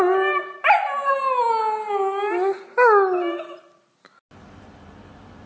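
A dog howling in three long, drawn-out calls that slide down in pitch over about four seconds. It then cuts off abruptly to a faint steady hum.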